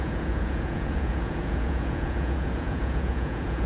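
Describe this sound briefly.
Tugboat diesel engines running steadily with a low throb.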